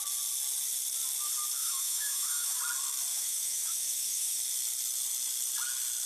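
Cobra hissing: a loud, steady hiss lasting about seven seconds that cuts off suddenly, with a few faint bird chirps beneath it.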